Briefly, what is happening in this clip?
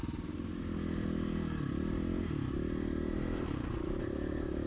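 Dirt bike engine running as it is ridden over rocky singletrack, its pitch rising and falling with the throttle.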